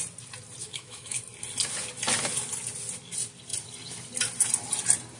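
A person quietly chewing a mouthful of ham and provolone sub sandwich, with irregular short mouth clicks.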